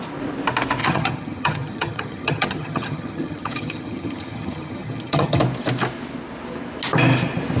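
Small irregular clicks and taps of a screwdriver working a screw out of an inkjet printer's plastic frame, with a louder clatter of handling near the end.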